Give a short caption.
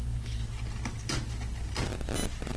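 GoPro Hero 9 retail box being opened and handled: scattered faint clicks and taps.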